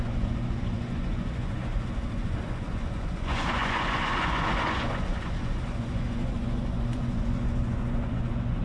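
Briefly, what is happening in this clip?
Steady low hum of construction-site machinery, the noise the angler likens to cement being poured into a big barrel.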